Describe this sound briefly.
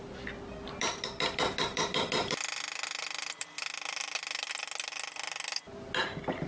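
A kitchen knife knocking on a wooden cutting board while slicing green onions: a few separate cuts.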